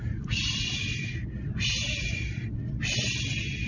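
A man making three long, breathy hissing 'shhh' sounds with his mouth, each about a second long with short gaps between, imitating gusting wind.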